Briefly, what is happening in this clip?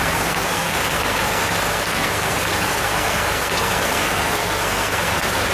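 Steady rain falling, pattering on a wet wooden deck.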